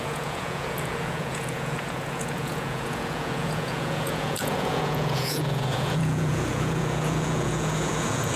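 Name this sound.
eating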